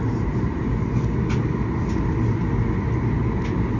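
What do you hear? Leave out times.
Steady, low cabin roar of a Boeing 737 MAX 8 airliner in flight, the engine and airflow noise heard from a window seat.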